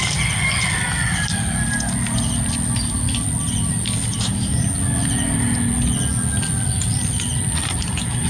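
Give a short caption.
Birds calling and chirping, with a few louder calls scattered through, over a steady low hum and a thin high-pitched whine.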